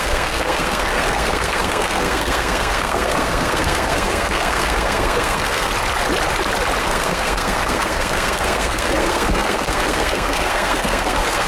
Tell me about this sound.
Soundscapes > Nature
Daytime recording of flowing mountain river water. Recorded with a Zoom H1essential.